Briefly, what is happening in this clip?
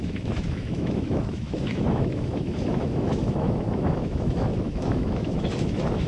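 2017 Scott Gambler 720 downhill mountain bike descending a rocky, rooty dirt trail, heard from a helmet camera. Tyres grind over dirt and rock, the bike knocks and rattles over the bumps, and wind rushes over the microphone.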